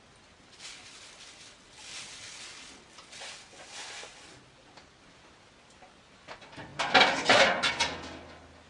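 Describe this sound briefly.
Scattered light clicks and knocks of objects being handled.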